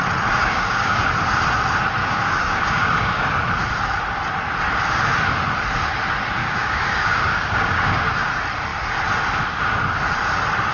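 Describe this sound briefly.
Inline speed skate wheels rolling fast over asphalt: a steady rushing roar with no break, mixed with wind on the microphone.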